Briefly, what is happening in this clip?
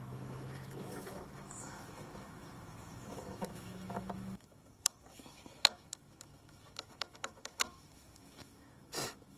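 A green scrub pad scrubbing a varnished wooden dresser by hand.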